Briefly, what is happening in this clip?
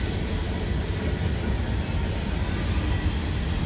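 Freight train of covered hopper cars rolling past close by: a steady, loud rumble of steel wheels on rail, with brief faint wheel squeals now and then as the cars take the curve of the wye.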